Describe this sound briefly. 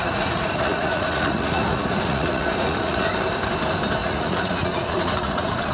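Heritage Balloon double-decker tram running past close by, its wheels rumbling and clicking over the rails, with a steady high whine above the rumble.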